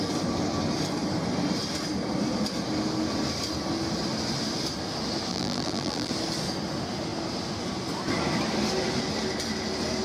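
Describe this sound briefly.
Lisbon's yellow Remodelado heritage tram running on street rails: a steady rumble from the tramcar, with a high squeal from its steel wheels on the curving track.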